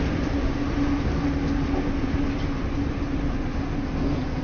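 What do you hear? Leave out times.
Class 313 electric multiple unit running along the line, heard from inside the carriage: a steady low rumble of wheels on rail with a constant hum over it, and a few faint clicks.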